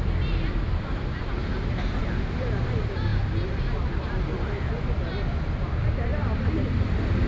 ZhongJi Park, Taipei City - Afternoon sitting in the park
Afternoon sitting in the park, Traffic Sound, Sunny weather
Binaural recordings, Please turn up the volume a little
Zoom H4n+ Soundman OKM II